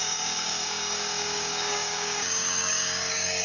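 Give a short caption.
Blade 450 3D electric RC helicopter flying low.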